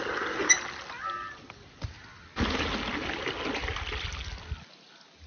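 Water gushing from a pipe and splashing onto soil, then running along an irrigation furrow, with a short pitched call about a second in. The flowing water cuts in suddenly about two and a half seconds in, with a low rumble of wind on the microphone.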